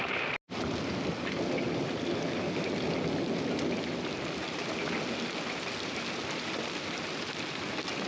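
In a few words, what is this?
rain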